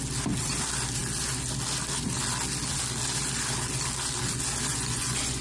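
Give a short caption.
Thin plastic wrap crinkling and rustling as hands squeeze and shape a rice ball inside it.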